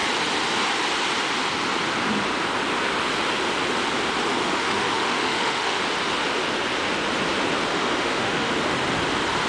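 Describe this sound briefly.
Ocean surf breaking on a beach: a steady wash of waves with no pause.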